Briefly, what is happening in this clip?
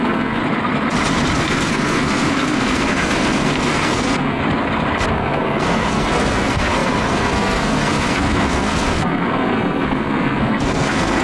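Steady rumble and rush of a WAGR Pm-class steam locomotive, Pm706, running at speed with its train, heard from a vehicle pacing alongside with wind and road noise mixed in.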